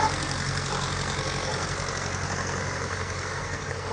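Ursus 912 tractor's four-cylinder diesel engine running steadily as the tractor drives past close by through snow.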